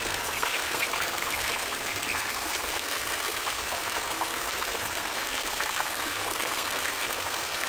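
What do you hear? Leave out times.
Steady rush of running stream water, even and unbroken.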